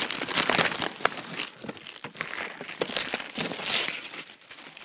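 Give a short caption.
Wrapping paper being torn open and crumpled by hand, a papery crinkling and crackling full of sharp little clicks that swells and fades in several spells.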